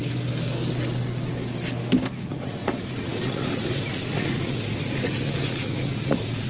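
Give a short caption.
Boat engine idling steadily as a low, even hum, with a few sharp clicks and knocks.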